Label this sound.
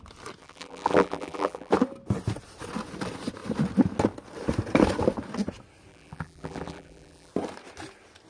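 plastic bag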